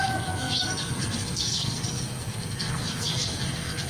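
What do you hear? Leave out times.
Chickens clucking and small birds chirping in many short, scattered calls.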